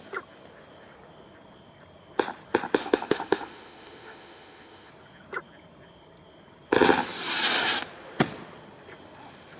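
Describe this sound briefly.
Kimbolton Leto's Charm 84-shot firework cake firing.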